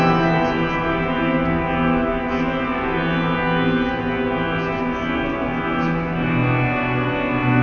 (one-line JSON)
{"title": "Monasterio de Leyre, Navarra, España - Organ test", "date": "2015-08-04 13:00:00", "description": "Pruebas de sonido del órgano del Monasterio de Leyre. Grabación binaural", "latitude": "42.64", "longitude": "-1.17", "altitude": "769", "timezone": "Europe/Madrid"}